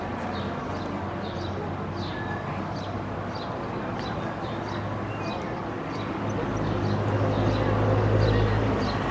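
City street ambience: a steady low engine hum from traffic that grows louder about two-thirds of the way in as a vehicle comes close, with small birds chirping in short, high notes about twice a second.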